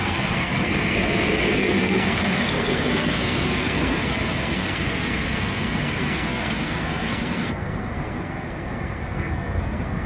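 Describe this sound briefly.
Model train running on the layout's track: a steady rumble and hiss with no distinct events.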